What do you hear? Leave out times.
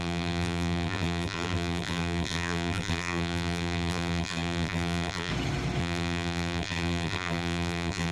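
A cooking utensil scraping and clacking irregularly against a frying pan as chicken strips and cabbage are stir-fried, with a light sizzle and a steady low hum underneath.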